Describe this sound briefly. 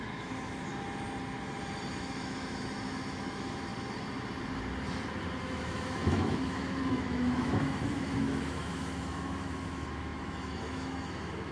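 Caterpillar M322F wheeled excavator's diesel engine running steadily while the machine works its hydraulics.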